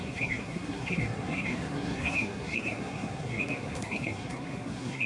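A bird chirping over and over, short rising-and-falling calls about twice a second, over a steady low outdoor rumble.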